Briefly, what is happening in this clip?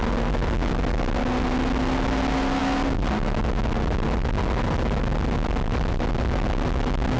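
Lotus sports car engine heard from inside the open cockpit, driven hard on a racing circuit. Its pitch slowly rises and falls with the revs.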